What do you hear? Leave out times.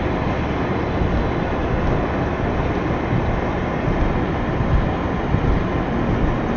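Steady road and engine noise heard from inside a moving vehicle: a continuous rumble and tyre hiss.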